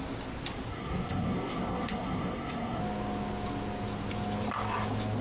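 A few scattered light metallic clicks of a small screwdriver and screw against a vintage Pflueger Akron baitcasting reel's side plate as the screw is worked in without yet catching its threads, the loudest click near the end, over a steady low hum.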